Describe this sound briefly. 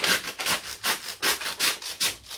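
A sheet of paper being handled, creased and cut with scissors.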